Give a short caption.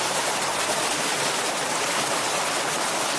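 Steady rushing of a mountain stream flowing over rocks and shallow riffles.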